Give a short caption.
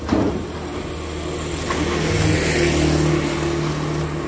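Stick arc welder striking and burning a weld on steel chain links.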